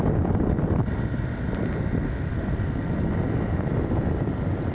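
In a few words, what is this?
motorcycle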